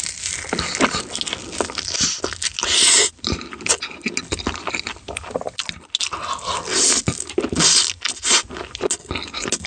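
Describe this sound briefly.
Close-miked eating: biting into and chewing big mouthfuls of soft matcha crepe cake, with many sharp wet mouth clicks.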